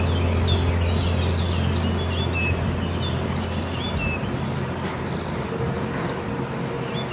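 Many small birds chirping in a dense chorus of short, quick calls, over a steady low hum that stops about three and a half seconds in.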